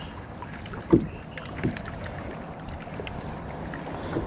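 Light knocks and handling noise in a fishing kayak over a steady faint wash, the loudest a single sharp thump about a second in.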